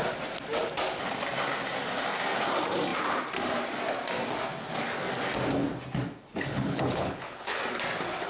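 Skateboard wheels rolling on a concrete garage floor, with scattered sharp clacks and knocks of the board.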